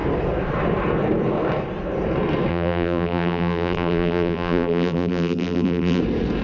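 Single-engine F-16 fighter jet flying a display pass: loud, steady jet engine noise, deep and rushing, dipping slightly about one and a half seconds in.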